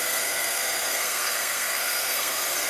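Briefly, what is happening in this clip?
Craft heat tool blowing hot air steadily to dry alcohol ink on a metal embellishment, an even rush of air with a thin steady whine.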